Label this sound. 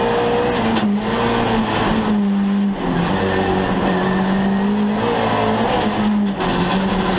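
car engine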